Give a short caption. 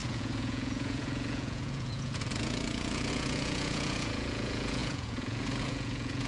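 ATV engine running while being ridden, its pitch rising and falling with the throttle, over a steady rushing noise.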